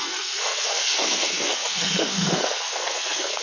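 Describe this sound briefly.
Steady rushing roar of jet aircraft engines.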